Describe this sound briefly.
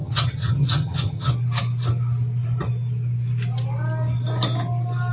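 Irregular sharp metallic clicks and taps as the turbo broiler's metal convection fan blade is fitted onto its motor shaft and a tool is worked at the shaft nut, over a steady low hum.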